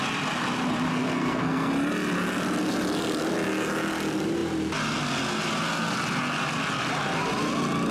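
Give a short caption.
Several short-track stock cars racing together, their engines running hard through the turn in a steady mix of engine notes.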